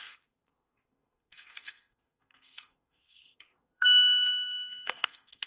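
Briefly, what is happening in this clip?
Origami paper being handled, folded and creased by hand on a tabletop: irregular rustling and crinkling in short spells.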